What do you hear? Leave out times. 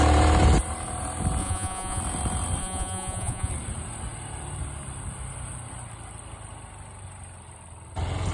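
Small motorcycle engine running underway, with a steady low rumble.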